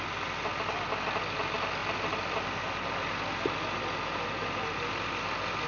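Steady background hiss and hum with no voice, a pause between recited verses.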